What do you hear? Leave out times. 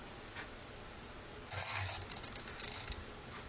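Hobby servo motors of a pan-tilt camera bracket jerking to a new position.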